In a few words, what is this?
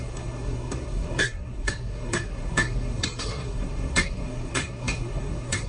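hammer and anvil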